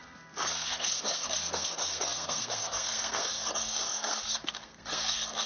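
Emery cloth rubbed rapidly back and forth around the inside of a brake drum, a scratchy rasping made of quick repeated strokes that stops briefly near the start and again about two-thirds of the way in. The cloth is cleaning off a small lip and old deposits worn into the drum's braking surface.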